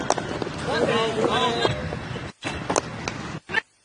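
Two sharp cracks of a cricket bat striking the ball, the first just after the start and the loudest, the second about three seconds in, with a man's voice calling out between them.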